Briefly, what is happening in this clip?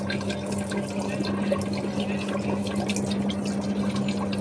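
Washing machine humming steadily as it washes.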